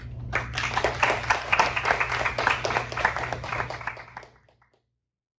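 A small audience applauding, many quick overlapping claps starting about half a second in and dying away near the end. A steady low hum runs under it.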